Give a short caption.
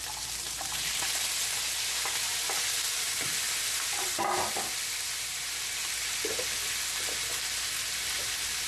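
Food sizzling in hot oil in a nonstick frying pan while a wooden spatula stirs it, scraping and tapping against the pan.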